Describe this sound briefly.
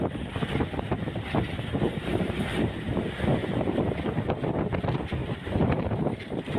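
A vehicle driving, heard from on board: steady, loud engine and road noise with wind buffeting the microphone.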